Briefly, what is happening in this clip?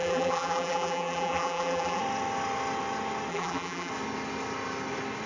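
Marvel Model 81A12PC vertical automatic band saw running with a steady hum.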